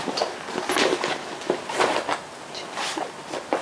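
Fabric of a changing pad and diaper bag being handled: irregular rustling and scraping, with one sharp click about a second in.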